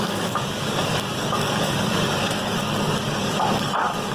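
Rice frying in a steel wok with a steady sizzle as cooked shrimp and vegetables are scraped in off a plate with a spatula, with a few light scrapes and one sharper spatula knock against the wok near the end.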